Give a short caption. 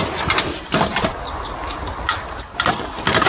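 Heavily loaded hand cart rattling and clattering as it is steered down a rough dirt path over roots and stones, with many irregular sharp knocks.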